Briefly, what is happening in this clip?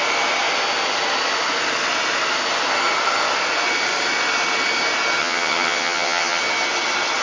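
Handheld hot-air blower running steadily: an even rush of air with a thin, steady whine over it.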